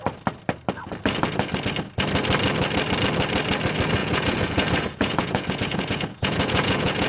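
Rapid, heavy pounding on a front door, several blows a second, kept up with only a few short breaks.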